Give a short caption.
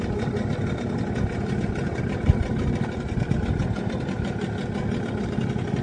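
Boat engine idling steadily, a low even hum, with a couple of short knocks.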